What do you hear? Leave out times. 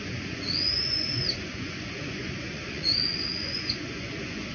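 Brown-eared bulbul giving its ordinary contact call.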